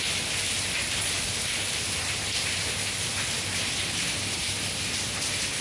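Steady rain falling, an even hiss with scattered drops ticking.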